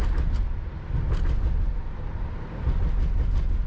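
A car running at highway speed: a steady low road and engine rumble that swells and dips, with three short clusters of sharp ticks.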